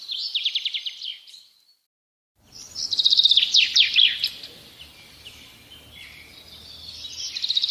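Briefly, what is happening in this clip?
A small songbird singing in repeated short phrases of quick chirps and trills, with brief pauses between them.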